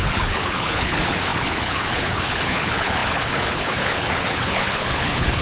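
Steady splashing of a swimming pool's small fountain jets, with wind rumbling on the microphone.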